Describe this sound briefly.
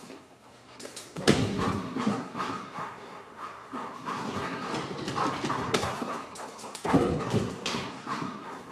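A large dog's claws and paws clattering on hardwood stair treads as it runs up and down the stairs, in quick flurries of clicks and thumps with louder bursts now and then.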